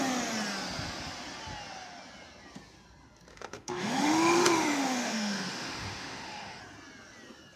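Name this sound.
vacuum cleaner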